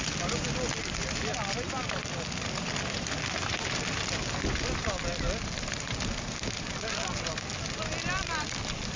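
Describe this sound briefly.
Large brushwood bonfire burning, a steady rush of flame thick with rapid crackling and snapping of burning branches. Faint voices can be heard a few times in the background.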